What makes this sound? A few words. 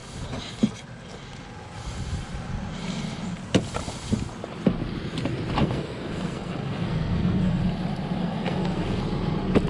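vehicle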